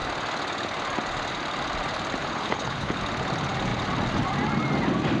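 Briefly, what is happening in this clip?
Amusement-park ambience: crowd chatter mixed with the steady mechanical noise of rides running.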